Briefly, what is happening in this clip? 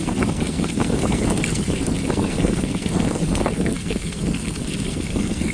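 Fish frying in hot oil: a steady bubbling sizzle dotted with small crackles.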